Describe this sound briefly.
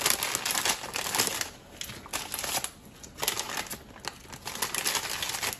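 Plastic noodle bag crinkling in irregular bursts as bundles of egg noodles are pulled out and dropped into a pot of boiling water, over the steady sound of the water.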